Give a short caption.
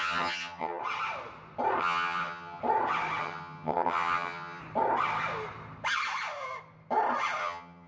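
Red ruffed lemur alarm call, loud and harsh: after a short silence it starts abruptly as one continuous raucous outburst.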